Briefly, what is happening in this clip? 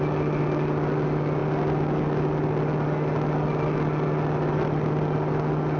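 Open-top convertible cruising at steady highway speed: a constant engine drone with wind and tyre noise.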